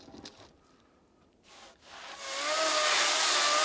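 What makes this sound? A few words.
power tool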